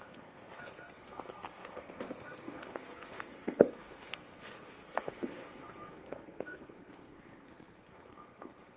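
A Rottweiler puppy and another puppy playing tug-of-war with a chew toy on carpet: scattered soft scuffs and knocks from the toy and paws, with one sharp knock about three and a half seconds in.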